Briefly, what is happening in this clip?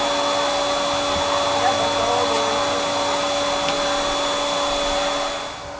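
Yiktol pet grooming vacuum running steadily, a whirring motor with a whine, as its suction brush head is worked through a German Shepherd's coat.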